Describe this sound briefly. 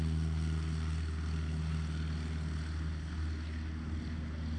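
Single-engine light propeller aeroplane taking off at full power: a steady engine-and-propeller drone that slowly drops a little in pitch and eases slightly as the plane moves away down the runway.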